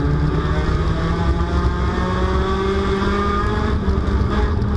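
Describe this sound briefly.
Dirt track race car's engine heard from inside the car as it laps the oval, its note climbing as it speeds up and falling back as it slows, over a steady low rumble.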